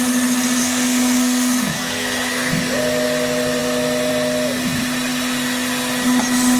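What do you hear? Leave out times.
CNC router spindle running at high speed and cutting into a white sheet, a steady high whine over cutting noise.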